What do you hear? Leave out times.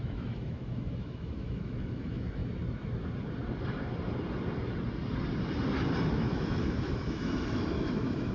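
Boeing 777 twin-engine jet airliner landing.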